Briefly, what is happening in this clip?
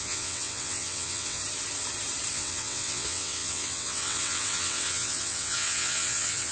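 Canadian bacon searing in a frying pan.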